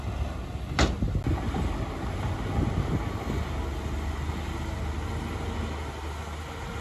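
Shantui DH17C2 bulldozer's diesel engine running steadily under load, with a single sharp knock about half a second in.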